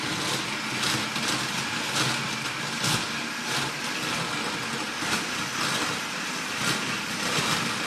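Food processor motor running, chopping a load of pitted Medjool dates, with irregular knocks as the sticky date pieces are thrown against the bowl.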